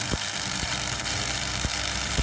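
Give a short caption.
Shielded metal arc (stick) welding along a steel corner joint: a loud, steady crackling sizzle of the arc with frequent sharp pops.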